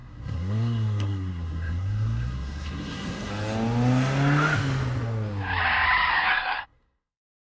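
Car engine revving up and down several times, with a screech near the end; the sound cuts off abruptly.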